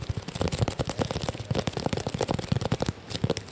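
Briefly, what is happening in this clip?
Close-miked ASMR hand sounds: fingers scratching, rubbing and tapping on and around a microphone and on a small wooden object, a dense crackle of quick small clicks.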